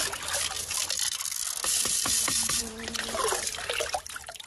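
Muddy water sloshing and dripping as a 2 mm mesh classifier sieve is worked in a gold pan full of water and lifted out, with a few light clicks in the middle.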